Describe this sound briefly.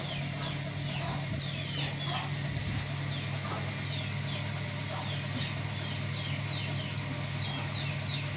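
Chicks peeping again and again in short, high, falling chirps, over a steady low mechanical hum like an idling engine.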